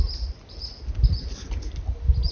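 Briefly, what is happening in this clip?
Small birds chirping.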